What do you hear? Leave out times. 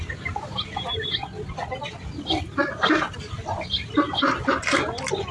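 Rooster flapping its wings.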